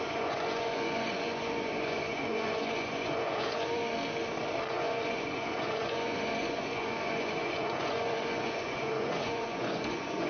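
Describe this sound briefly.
Hand-held immersion blender running steadily in a stainless-steel pot, a constant motor whine with occasional light knocks of the blender against the pot.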